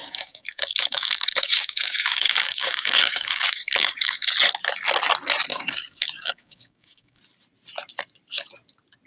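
Foil wrapper of a trading-card pack torn and crinkled open by hand for about six and a half seconds, then a few faint ticks as the stack of cards is pulled out and handled.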